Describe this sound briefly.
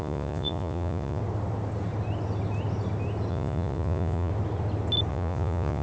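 Diesel locomotives of an approaching freight train, heard before it comes into view.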